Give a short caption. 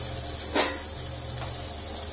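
Thick onion-tomato masala sizzling in oil in a non-stick pan, cooked down to the point where the oil separates. A plastic spoon stirs and scrapes through it, with a few sharp scraping clicks.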